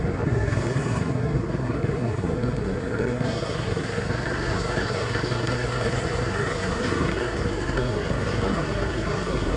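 Auto-rickshaw running steadily with engine and road noise, heard from on board, with a steady whine running under it.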